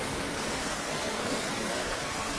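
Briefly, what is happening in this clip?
Steady rain falling, an even hiss at a constant level without let-up.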